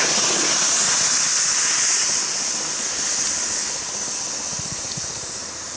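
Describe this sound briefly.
Road traffic passing one vehicle at a time.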